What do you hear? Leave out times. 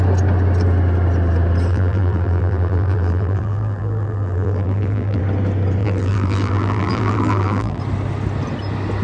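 Heavy diesel earthmoving machinery running steadily, a deep engine drone with scattered clicks and knocks on top.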